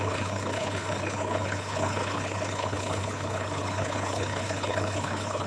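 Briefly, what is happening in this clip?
Truck-mounted borewell drilling rig running steadily under load: its engine and high-pressure air compressor drive the drilling hammer while compressed air blows muddy water and rock cuttings out of the bore, showing water coming in from the formation. A loud, even machine noise with a deep hum that does not change.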